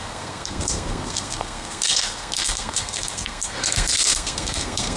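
Plastic-foil wrapper of a trading-card pack being torn open: a run of sharp crinkling crackles that starts about two seconds in and grows louder near the end.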